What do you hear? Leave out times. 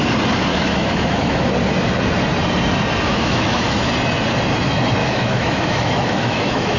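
Double-stack intermodal container train's well cars rolling past at trackside, steel wheels running on the rails.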